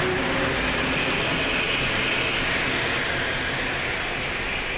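Mexico City Metro MP-68 rubber-tyred train running along the platform, a steady rushing rumble and hiss that grows slowly quieter over the second half.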